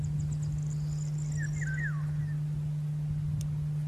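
Eurasian golden oriole giving a short fluting phrase of falling whistled notes about one and a half seconds in, overlapping a rapid run of very high, thin notes. A steady low hum runs underneath, with a single click near the end.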